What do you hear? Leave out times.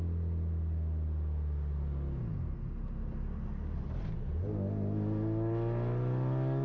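Honda Civic hatchback engine and exhaust heard from inside the cabin.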